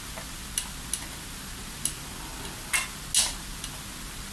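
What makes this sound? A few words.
crochet hook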